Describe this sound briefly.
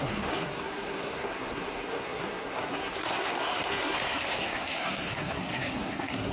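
Water splashing and sloshing as a puppy wades and paddles through shallow river water.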